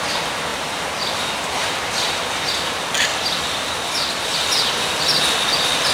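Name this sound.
bird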